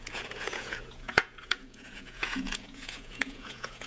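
Hands handling a foam airframe, stretching rubber bands over a steel landing-gear wire and wooden skewers: small clicks, taps and rubbing, with one sharp click about one and a half seconds in.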